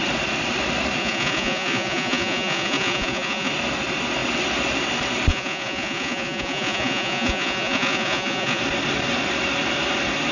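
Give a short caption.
Countertop blender running on high, grinding dry puppy kibble with goat's milk and water into a thick mush: a steady motor whir with a high whine over it.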